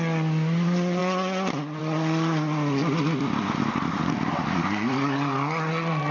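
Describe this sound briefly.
Rally cars driven flat out on a tarmac stage, engines revving hard, pitch climbing and dropping through quick gear changes as each car brakes and accelerates out of the corner.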